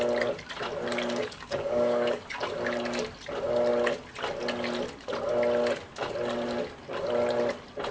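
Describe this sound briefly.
Electrolux LWI13 washing machine agitating a load of towels in water.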